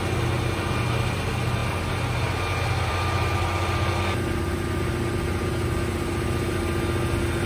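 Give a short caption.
A steady machinery hum with a few constant tones.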